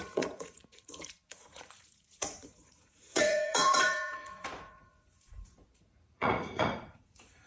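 Hand squishing and turning steak in marinade in a stainless steel mixing bowl, with soft wet squelches. About three seconds in, the bowl is knocked and rings with a clear metallic ring that fades over about a second. A short wet rubbing sound follows near the end.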